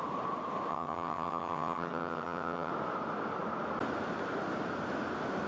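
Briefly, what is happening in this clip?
Fast mountain river rushing over rocks in white-water rapids: a steady, loud rush of water.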